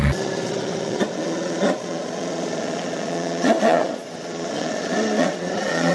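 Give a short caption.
A truck engine idles steadily.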